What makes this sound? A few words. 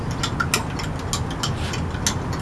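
spoon stirring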